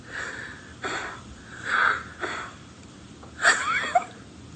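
A toddler blowing at birthday candles: several short, breathy puffs, with a brief squeaky gliding sound about three and a half seconds in.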